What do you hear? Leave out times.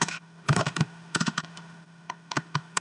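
Typing on a computer keyboard: irregular groups of key clicks.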